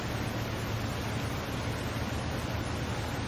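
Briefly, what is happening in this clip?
Large fountain jets splashing into their basins: a loud, steady rush of falling water, with a low hum underneath.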